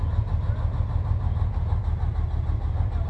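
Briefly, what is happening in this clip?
Diesel engine of a tracked armored recovery vehicle running steadily, a low rumble, as its A-frame boom holds a tank's detached outer track unit on the hoist.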